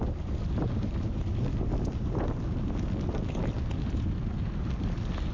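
Strong wind buffeting the microphone, a steady low rumble with a light scattering of ticks over it.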